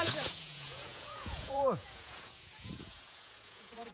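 A Diwali firecracker fizzing as it throws out sparks, its hiss fading away over the first second and a half.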